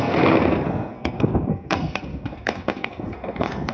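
Fireworks display: a loud aerial shell burst at the start that trails off over about a second, followed by a quick, irregular run of sharp cracks and pops from further bursts.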